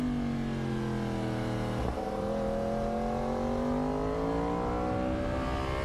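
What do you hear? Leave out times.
2022 Yamaha R1's crossplane inline-four running through a raw SC-Project exhaust under way, its revs climbing and falling again and again as the bike accelerates and slows.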